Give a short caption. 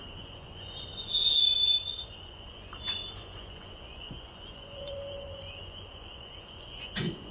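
Birds chirping and whistling.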